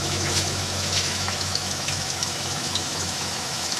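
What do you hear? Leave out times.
Fresh-cut potato sticks deep-frying in hot oil in a wok, early in the fry while they are still pale. The oil makes a steady sizzle with scattered small pops and crackles.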